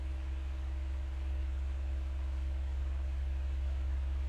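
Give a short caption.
Oscillating electric pedestal fan with three blades running steadily: a deep motor hum under an even rush of air.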